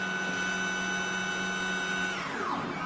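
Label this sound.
3D printer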